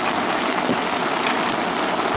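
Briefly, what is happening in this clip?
Budae-jjigae stew boiling in a shallow pot on a portable gas burner: a steady bubbling, sizzling hiss as instant ramen noodles cook in the broth, with a few light clicks.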